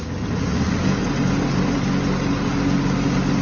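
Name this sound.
water pump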